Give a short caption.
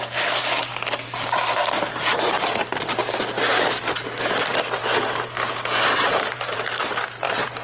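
Kraft-paper shipping tube and paper packing crinkling and rustling, with irregular scrapes and small knocks, as the tube is opened and a paper-sleeved potted plant is slid out of it.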